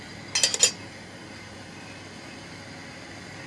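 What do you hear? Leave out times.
Freshly annealed brass cartridge cases dropping from the annealer's wheel into an aluminium pan.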